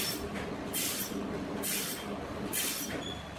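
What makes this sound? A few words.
machinery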